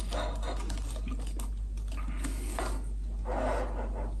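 Small eating and handling noises at a table: soft rustles and a single light click a little over halfway through, over a steady low hum.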